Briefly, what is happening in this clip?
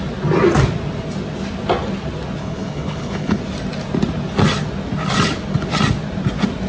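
Handling noises: a paper sack set aside and a plastic lid fitted onto a plastic food-storage bucket. There are scattered knocks and clicks of plastic.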